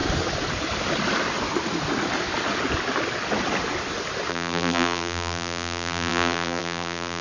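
Steady rush of wind and choppy river water lapping at the bank, with two brief swells of noise about five and six and a half seconds in.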